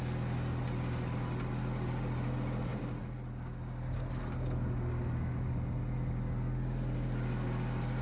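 Stand-on mower's engine running steadily under way, a constant low hum that dips slightly for a moment about three seconds in.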